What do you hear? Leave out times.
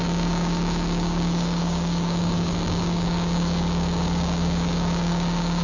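XLPower 520 electric RC helicopter's motor and rotor, heard from a camera mounted on the frame: a loud, distorted steady hum and whine at flight speed.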